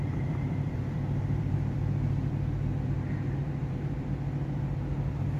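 Steady low hum of running machinery, unchanging throughout.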